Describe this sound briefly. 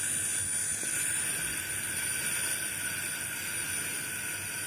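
Vitco V-Bond Shagun milk analyser running a test cycle on a milk sample: a steady hiss with several high whining tones.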